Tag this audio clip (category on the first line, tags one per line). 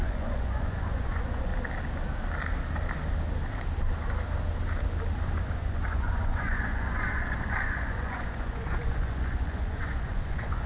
Soundscapes > Nature
phenological-recording
modified-soundscape
artistic-intervention
sound-installation
natural-soundscape
Dendrophone
nature
soundscape
alice-holt-forest
data-to-sound
field-recording
raspberry-pi
weather-data